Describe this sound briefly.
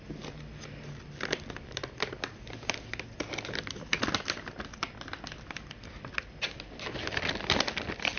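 A plastic treat pouch crinkling as it is handled over a rabbit that noses at it.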